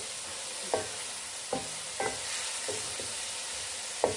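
Minced meat with fried onions sizzling in oil in a metal pan while being browned, with a wooden spatula scraping and knocking against the pan about six times, each knock ringing briefly and the loudest near the end.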